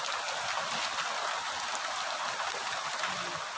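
Rain falling: a steady hiss with the patter of individual drops, getting quieter near the end.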